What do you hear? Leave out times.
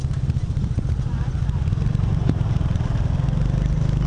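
Motor scooter pulling a sidecar, its engine running in a steady low drone while riding along.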